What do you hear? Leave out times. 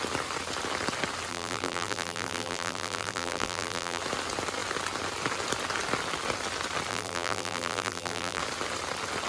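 Heavy rain falling on open lake water: a steady, dense hiss made of countless small drop impacts, even throughout.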